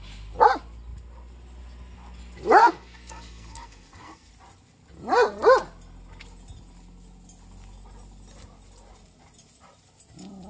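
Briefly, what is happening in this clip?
Large Turkish shepherd dogs barking at sheep beyond the fence.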